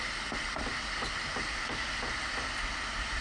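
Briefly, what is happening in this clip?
Steady outdoor background noise.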